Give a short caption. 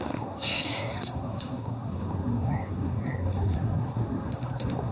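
Plastic frying-oil bottle crinkling and clicking as it is handled and tipped to pour, with a few sharp clicks, over the crackle of a wood campfire.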